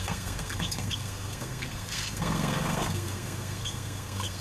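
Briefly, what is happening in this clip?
Small aviary finches and waxbills chirping.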